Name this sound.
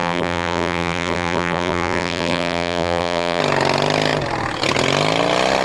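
lawnmower engine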